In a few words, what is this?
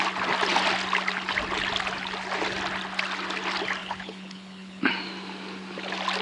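water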